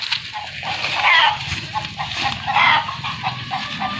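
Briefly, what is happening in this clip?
A black puppy and a baby monkey play-fighting.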